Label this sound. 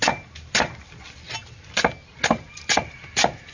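cleaver chopping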